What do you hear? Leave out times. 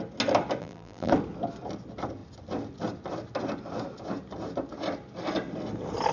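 Hand tools and bolts worked on a car door hinge: bursts of rapid metallic clicks and clinks, like a ratchet wrench and loose hardware.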